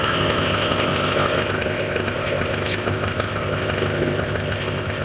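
Mahindra 415 DI tractor's four-cylinder diesel engine idling steadily, with a constant low hum.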